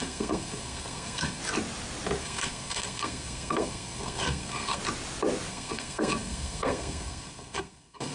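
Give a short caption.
A hand carving chisel paring small chips from a wooden dovetail joint.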